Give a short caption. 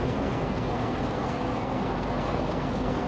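WDM3D diesel-electric locomotive's ALCO-type 16-cylinder diesel engine running loud and steady as it pulls out and passes close by.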